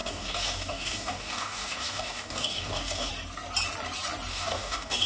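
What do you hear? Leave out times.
A utensil stirring flour into melted butter and milk in a saucepan, scraping steadily around the pot to keep the béchamel from forming lumps.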